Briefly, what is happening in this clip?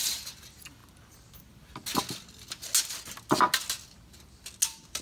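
Work noises as a board is measured with a steel tape measure.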